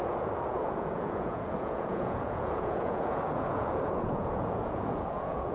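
Continuous rushing of breaking surf and whitewater washing around a paddleboard, picked up close by a board-mounted GoPro, with a low rumble underneath.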